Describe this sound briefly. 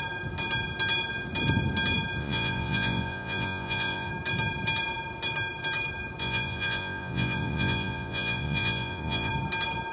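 AŽD 71 level-crossing warning signal's classic electric bell ringing in quick, even strokes, the warning that a train is approaching. Gusts of wind rumble on the microphone now and then.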